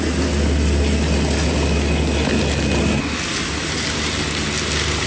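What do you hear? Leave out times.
Dyson Ball Animal upright vacuum cleaner running steadily, its brush bar pushed back and forth over carpet as it sucks up loose dirt.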